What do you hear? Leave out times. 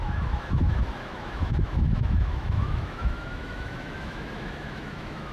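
An emergency-vehicle siren.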